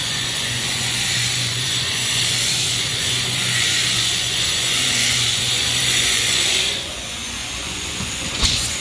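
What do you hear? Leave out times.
Steady hiss with a low hum underneath.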